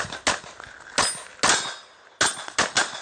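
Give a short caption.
Handgun shots fired in rapid strings.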